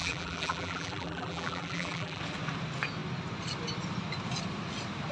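Scattered light clicks and scrapes of a steel trowel working mortar, over a steady low hum.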